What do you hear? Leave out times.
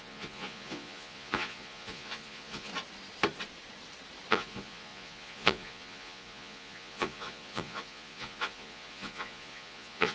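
Kitchen knife slicing tomatoes on a plastic cutting board.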